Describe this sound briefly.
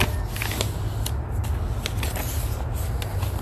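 Scattered small clicks and rustling over a low steady hum.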